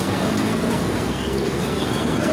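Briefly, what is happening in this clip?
Busy roadside ambience: indistinct background chatter over steady traffic noise, with occasional vehicle horn toots and scattered clicks of steel serving utensils.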